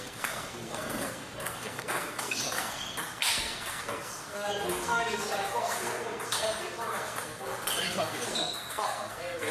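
Table tennis ball clicking sharply off paddles and the table during a rally, the hits coming at an irregular pace.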